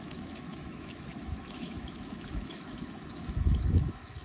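Water trickling and splashing, with a louder low rumble for about half a second near the end.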